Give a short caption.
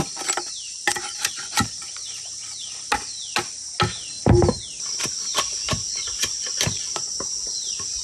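Machete chopping a wooden post.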